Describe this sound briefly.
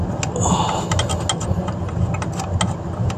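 Freon refrigerant vented from a Hyundai Coaster's air-conditioning system through the manifold gauge hoses.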